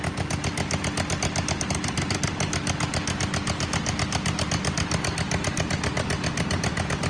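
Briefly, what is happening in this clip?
2023 AGT KRT23 mini skid steer's 739cc gas engine running steadily with a rapid pulsing exhaust beat while the machine creeps along. The machine is listed as smoking and running rough, and smoke is coming off the engine.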